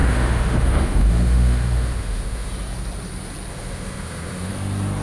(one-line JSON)
{"title": "北港溪, Xizhi Dist., New Taipei City - Stream", "date": "2012-07-16 08:42:00", "description": "Stream, Cicada sounds, Traffic Sound\nSony PCM D50(soundmap 20120716-28,29 )", "latitude": "25.10", "longitude": "121.64", "altitude": "53", "timezone": "Asia/Taipei"}